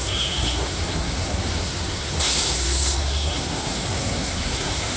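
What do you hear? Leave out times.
Foam tank's spray lance shooting a steady jet of soap foam with a continuous hiss over a low rumble.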